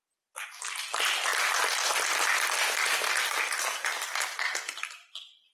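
Audience applauding, many hands clapping: it starts about half a second in, holds for several seconds and dies away near the end.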